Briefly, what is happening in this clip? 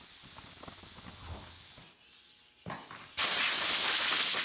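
Soft rubbing of a cloth towel over a leather car seat.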